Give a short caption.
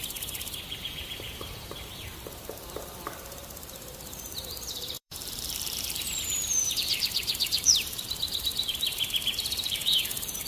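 Small birds chirping and singing outdoors, with rapid trills and short whistles, over a steady background hiss.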